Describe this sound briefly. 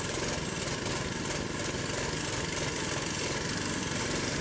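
Small engines of Baja mini bikes running steadily as they ride laps through mud.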